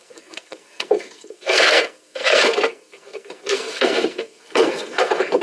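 Several short bursts of rubbing and scraping, the loudest from about one and a half seconds in and the last running near the end.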